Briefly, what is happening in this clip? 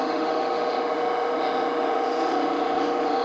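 Small birds chirping in short, scattered calls over a faint, steady electrical hum of several tones.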